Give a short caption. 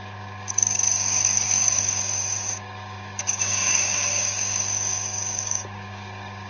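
Small wood lathe running with a steady motor hum while a hand-held turning tool cuts a small wooden knob.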